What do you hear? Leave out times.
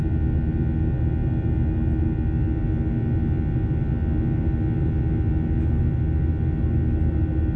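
Steady cabin noise inside a Boeing 737-800 with its CFM56 jet engines running at a constant setting: a deep rumble with a continuous hum and several thin steady whining tones, unchanging throughout.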